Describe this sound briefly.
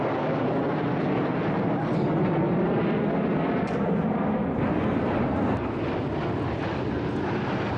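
Jet noise from Chengdu J-10 fighters flying past in formation: a loud, steady rushing sound whose pitch sweeps as the aircraft go by.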